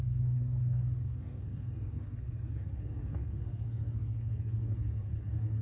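Night insects trilling without pause in a high, even chorus, over a low steady hum.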